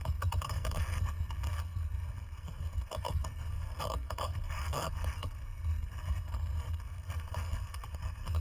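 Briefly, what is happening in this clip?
Windsurf board sailing fast across choppy water, with a steady low wind rumble on the microphone.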